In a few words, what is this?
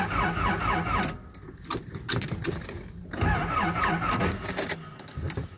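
car starter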